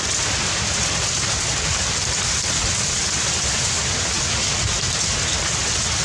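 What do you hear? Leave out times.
Steady outdoor hiss with wind rumbling on the microphone and a few faint clicks.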